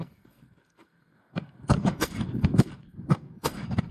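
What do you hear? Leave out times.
Rifle fire on a firing range: many sharp shots at irregular intervals, some louder and some fainter.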